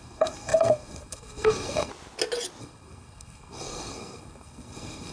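Light clicks and knocks of PVC drain fittings and cans being handled, the sharpest about one and a half seconds in, followed by softer rustling.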